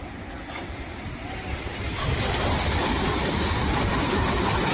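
Wind buffeting the microphone over the rush of ocean surf. The noise swells and stays louder from about two seconds in.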